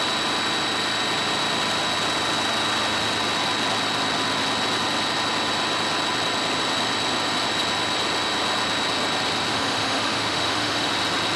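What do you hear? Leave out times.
Helicopter running at a constant speed, its engine and rotor giving a steady high-pitched whine of unchanging pitch over an even rushing noise.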